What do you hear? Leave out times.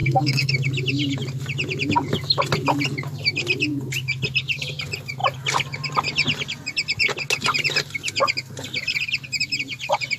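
Chicks of a Herati hen peeping continuously in rapid, high, short calls.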